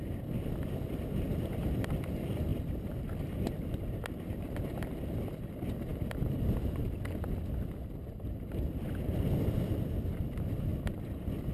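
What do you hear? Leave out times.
Mountain bike descending rocky singletrack heard from a bike-mounted action camera: wind buffeting the microphone over a low rumble of tyres on loose stones, with rapid rattles and clicks from the bike over the rocks. It grows louder as the ride goes on.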